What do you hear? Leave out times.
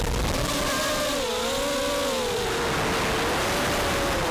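Racing quadcopter's brushless motors (Cobra 2204 1960kv) and 5-inch bullnose props whining.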